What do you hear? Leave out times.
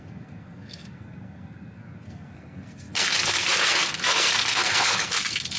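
Paper food wrapper being crinkled and crumpled by hand.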